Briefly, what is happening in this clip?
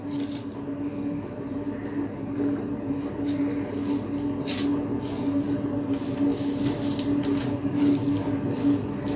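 Fingers mixing cooked rice with red spinach fry on a plate, giving many small wet clicks and squishes. Under them runs a steady low hum with a rushing hiss.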